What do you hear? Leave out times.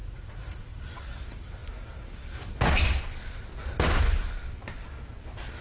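Three hard punches land on a hanging heavy punching bag.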